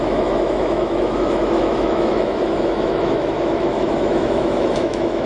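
Diesel passenger train running along the line, heard from inside the carriage: a steady rumbling running noise with a constant hum.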